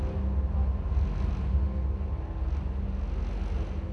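Deep, steady bass rumble with a few faint held tones, part of a presentation soundtrack played over a hall's sound system, slowly getting quieter.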